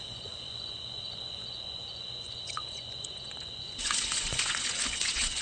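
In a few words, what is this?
water pouring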